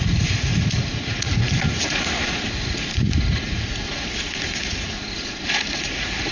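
African elephants grazing: crackling and snapping as grass is torn up and chewed, many sharp clicks, with a few soft low thumps.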